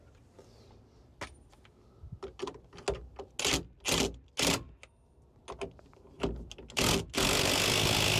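A series of knocks and clicks as the washer, nut and socket are fitted to the steering-wheel shaft, then a cordless driver runs steadily for about two seconds near the end, spinning the steering-wheel nut down onto the column.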